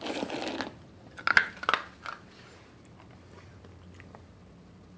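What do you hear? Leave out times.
A puppy growling with its head down in its food bowl while a hand rests on its head: two long, wavering growls.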